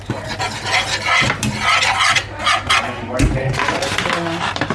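Wire balloon whisk scraping and stirring a thick butter-and-flour roux in a metal frying pan, in a run of quick irregular strokes, with one heavier knock against the pan a little past halfway.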